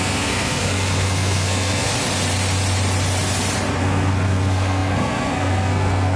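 An MKM UNICOMPACT 50/12 CNC machining centre's router spindle is cutting wood, a loud dense hiss over a steady low machine hum. The high cutting hiss drops away about three seconds in, leaving the hum.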